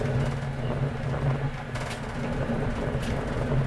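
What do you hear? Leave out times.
Tram running, heard from the driver's cab: a steady low hum from the drive, with a few sharp clacks as the wheels pass over the crossing tracks and switches of a junction.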